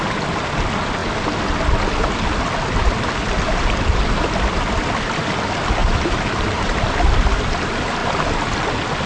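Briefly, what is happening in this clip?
Rocky brook rushing and splashing in a steady, even hiss of water.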